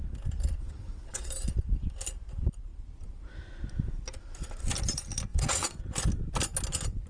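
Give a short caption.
Steel spanners clinking and rattling against each other and the sides of a tractor's metal toolbox as they are rummaged through by hand, with a keyring jangling. A steady low rumble runs underneath.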